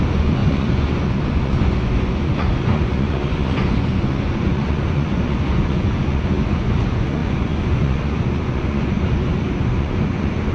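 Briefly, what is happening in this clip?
A New York City Subway 2 train running on elevated track, heard from inside the car: a steady rumble of wheels and running gear, with now and then a sharp clack as the wheels pass over rail joints.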